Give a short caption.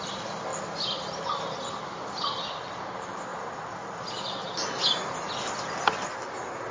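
Small birds calling at a pool.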